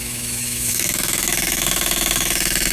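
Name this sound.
engraving tool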